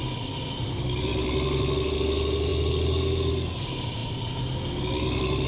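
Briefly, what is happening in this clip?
Mack E7 350-horsepower inline-six diesel in an unloaded truck, heard from inside the cab while the driver shifts up through the gears.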